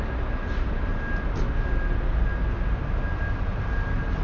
Binckhorst, La Haya, Países Bajos - soundwalk along Melkwegstraat
recorded with zoom H4, and two DPA microphones
Zuid-Holland, Nederland, European Union